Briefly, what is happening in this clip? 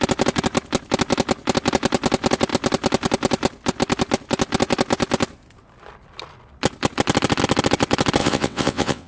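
Planet Eclipse Etha 2 paintball marker firing long, rapid strings of shots on compressed air, with three short breaks in the firing.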